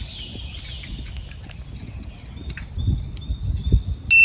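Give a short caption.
Songbirds chirping, with scattered low knocks of handling.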